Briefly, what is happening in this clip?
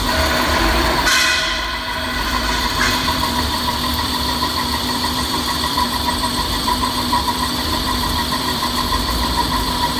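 CNC lathe cutting an external (male) thread at high speed on a spinning metal bar with a single-point threading tool.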